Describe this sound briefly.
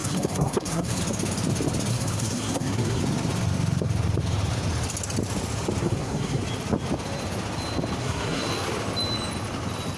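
Steady engine hum of a motor vehicle driving through city street traffic, with a constant wash of road and traffic noise.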